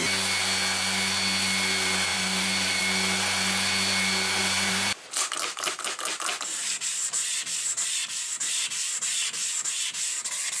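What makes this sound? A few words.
sander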